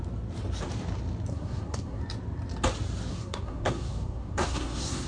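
Soft-bristled broom swishing across a wooden floor, sweeping debris toward a dustpan, with several light knocks, the sharpest about two and a half seconds in.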